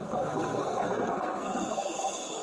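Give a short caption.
Scuba diver breathing through a regulator underwater.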